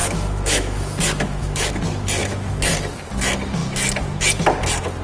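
Hand ratchet with a 10 mm socket clicking in repeated short strokes, about two a second at uneven spacing, as a nut on the radiator support is run down and tightened.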